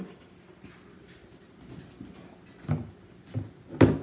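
Plastic glue bottles set down on a wooden tabletop: four short knocks, the last the loudest.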